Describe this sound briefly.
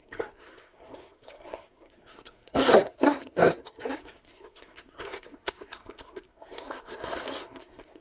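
Two people slurping wide flat mianpi noodles and chewing with open mouths, with soft wet mouth clicks throughout.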